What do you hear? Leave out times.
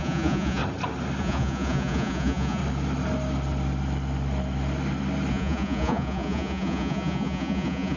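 John Deere 317 skid steer's diesel engine running steadily and loudly as the machine drives and turns on gravel.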